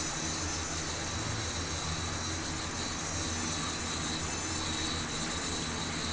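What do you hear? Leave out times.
Nano quadcopter's four small electric motors and propellers whirring steadily as it hovers, carrying an oversized battery.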